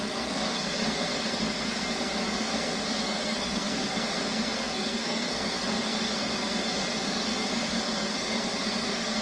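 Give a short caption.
Television static: a steady, even hiss that never changes, with a low buzz underneath.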